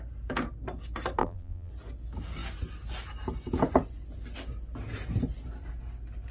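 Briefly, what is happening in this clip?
Hand carving gouge cutting along a pine 2x4 board in repeated scraping strokes, with many irregular sharp clicks as wood chips break off and land.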